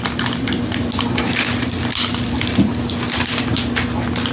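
Firework packaging being handled and pulled apart, crinkling and crackling in a dense run of small irregular clicks and rustles.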